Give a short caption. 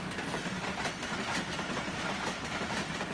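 Diesel-hauled passenger train passing close by.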